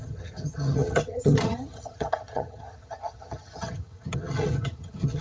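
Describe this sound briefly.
Sheets of scored cardstock being folded and their creases pressed flat with a bone folder on a desk: a run of rubbing strokes, paper rustles and light knocks.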